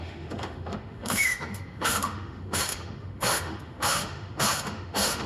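Socket ratchet with an extension and 10 mm socket clicking in a steady rhythm, about three strokes every two seconds, as a headlight mounting bolt is undone. The strokes start about one and a half seconds in, each a short rasp of pawl clicks.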